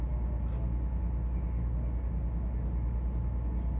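Steady low drone of a ship's machinery heard on the bridge, with a faint constant higher hum over it.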